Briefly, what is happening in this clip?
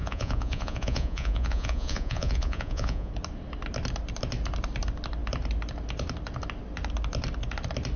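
Fantech MAXFIT61 mechanical keyboard with lubed Outemu red switches and Cherry-profile keycaps, modded with tape, foam and silicone dampening, being typed on in a fast, continuous run of keystrokes.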